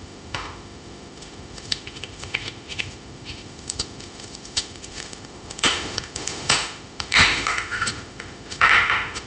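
Thick clear slime peeling and sliding out of a small plastic container, with sticky crackling and popping. Scattered faint clicks come first, then three louder clusters of crackling from about five and a half seconds in.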